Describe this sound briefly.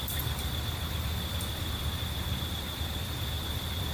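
Outdoor ambience: a steady high-pitched insect drone, with a low rumble of wind on the microphone.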